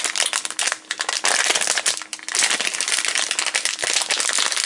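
Silver foil blind-bag pouch being crinkled and pulled open by hand, a dense irregular crackling.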